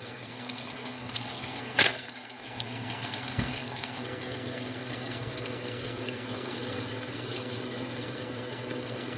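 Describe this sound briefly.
Salmon fillet frying in oil in a nonstick pan.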